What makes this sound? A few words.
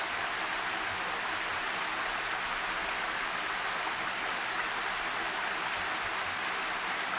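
insects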